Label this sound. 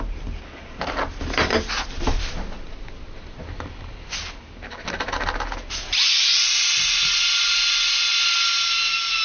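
router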